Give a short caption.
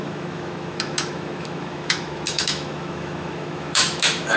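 Sharp metallic clicks and clanks at irregular intervals, some in quick pairs, from a socket wrench and extension being fitted and worked on the oil pump's mounting bolts. A steady low hum runs under them.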